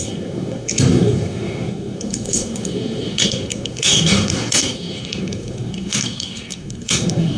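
Precision screwdriver working tiny screws out of a plastic remote-control Beyblade, with scattered small clicks and plastic handling taps; the sharpest clicks come about three and a half and four and a half seconds in.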